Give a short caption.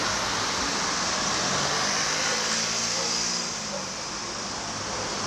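Road traffic on a wide multi-lane city boulevard: cars passing below, a steady hiss of tyres and engines.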